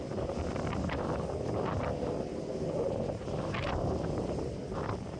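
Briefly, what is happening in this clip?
Wind buffeting the microphone over the steady rush of churning sea water along a moving ship's hull.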